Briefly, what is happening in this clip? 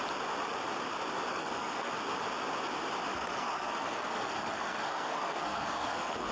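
The Afon Artro in flood after heavy rain, white water pouring over a rocky step in the river in a loud, steady rush.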